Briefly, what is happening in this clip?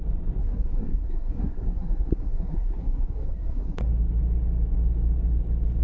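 A moving car heard from inside its cabin: a steady, loud low rumble of engine and tyres on the road.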